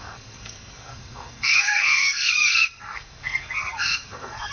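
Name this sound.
magpie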